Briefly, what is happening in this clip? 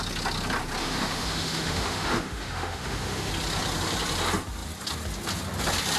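Drum wood chipper and its conveyors running, a steady machine hum and rumble under a broad rushing noise.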